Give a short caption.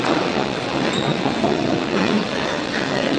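A church congregation settling into wooden pews: steady shuffling and rustling, with scattered knocks and creaks.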